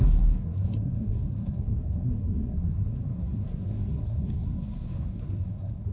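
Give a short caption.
Steady low rumble of a car's engine and tyres heard from inside the cabin while driving.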